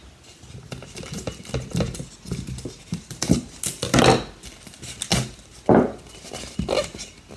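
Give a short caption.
Duct tape being pulled and torn in short rasping bursts while it is wrapped and pressed onto a cardboard can, with knocks and rustles as the can is handled and rolled on the table.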